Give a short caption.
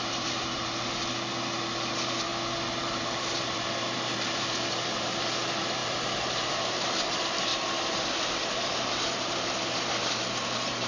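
JCB Fastrac tractor's diesel engine running steadily under load while it pulls a Krone loader wagon picking up grass, growing gradually louder as it approaches.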